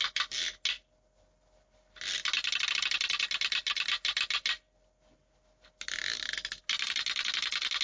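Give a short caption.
A person chattering their teeth.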